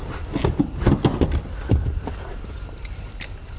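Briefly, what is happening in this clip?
Clicks and knocks of a hand ratchet working on a seat-mounting bolt.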